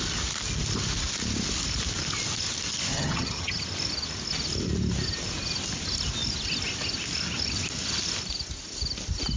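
Bison grunting low several times, the loudest grunt about five seconds in, with soft rustling and clicks from the herd in the grass. A faint high chirp repeats about twice a second behind them.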